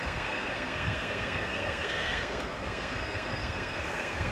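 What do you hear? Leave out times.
JR DE10 diesel-hydraulic locomotive running at low speed through a station yard.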